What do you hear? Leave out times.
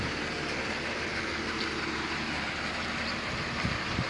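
Diesel engine of a truck tractor unit running steadily at low speed as it manoeuvres.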